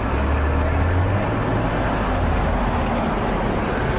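Steady rush of road and wind noise from a moving car, picked up outside the car body, with a low engine drone underneath.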